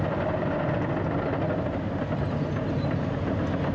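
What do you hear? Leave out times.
A Caterpillar D10R crawler dozer push-loading a Caterpillar 631E wheel tractor-scraper: the heavy diesel engines run steadily under load.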